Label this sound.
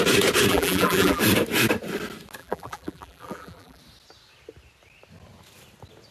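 bear claws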